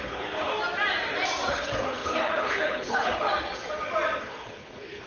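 Voices calling out in a hall over a cage fight, with a few dull low thuds from the fighters grappling against the cage.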